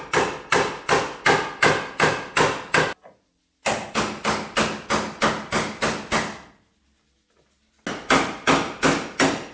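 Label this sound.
hammer and chisel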